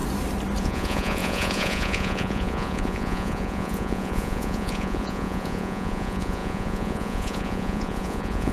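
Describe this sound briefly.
Steady low hum of a car idling, heard inside the closed cabin, with a few faint clicks and rustles.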